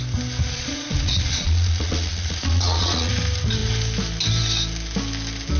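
Steel spatula scraping and stirring rice in a hot iron wok, the food sizzling. There are scrapes about every second and a half over a low steady hum.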